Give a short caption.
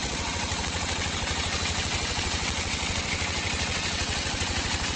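Homemade table circular saw ripping a teak beam lengthwise, its blade cutting through the wood over the steady drone of the drive engine.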